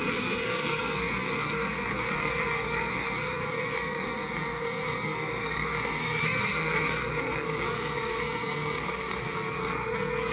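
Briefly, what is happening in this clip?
Pressure washer surface cleaner running over paver stone: a steady spray hiss from its spinning jets with a constant whine, over the pressure washer's engine running.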